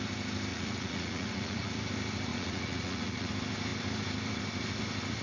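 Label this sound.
race car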